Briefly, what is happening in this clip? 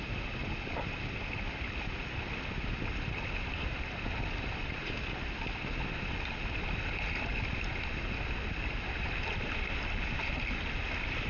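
Steady rush of a shallow river flowing over a rocky bed.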